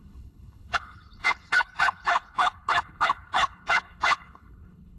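Turkey call worked at close range, imitating a hen: one sharp note, then a run of about ten loud, evenly spaced yelps, roughly three a second.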